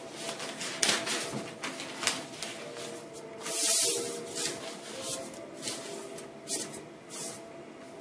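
Sheets of calligraphy paper rustling and sliding over a felt mat as hands lay down a fresh sheet and smooth it flat: a series of soft brushing swishes, loudest about halfway through, and a single light knock near the end.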